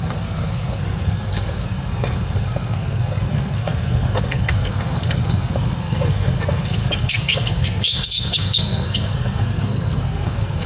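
Steady high insect buzz over a low rumble, with light rustling and small clicks in dry leaf litter; about seven seconds in comes a quick run of about six sharp, high-pitched squeaks.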